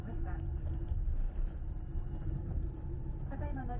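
Jet airliner cabin during taxi: a steady low rumble with a steady hum from the idling engines and the rolling aircraft. Passengers' voices are heard briefly about half a second in and again near the end.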